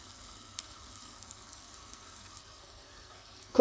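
Chicken pieces sizzling and steaming in a little water in a covered frying pan, a steady faint sizzle.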